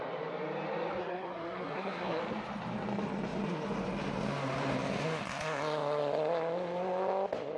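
Race car engine at full throttle, accelerating hard through a bend and up the hill. Its pitch climbs steadily, breaks briefly at a quick upshift near the end, then climbs again.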